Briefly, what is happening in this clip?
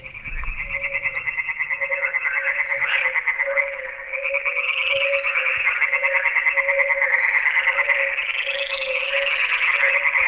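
A dense chorus of many frogs calling, with fast rasping pulses that overlap continuously and a separate, lower repeated note pulsing steadily underneath.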